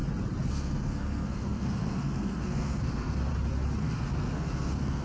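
Horizontal ribbon blender running, its ribbon agitator turning through powder in the trough: a steady low rumble.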